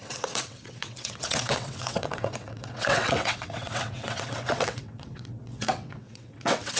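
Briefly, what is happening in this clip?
Plastic shrink wrap being torn and peeled off a trading-card blaster box by hand.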